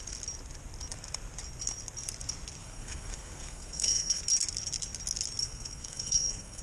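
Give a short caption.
Climbing rack of cams and carabiners on a harness jangling and clinking as gear is handled.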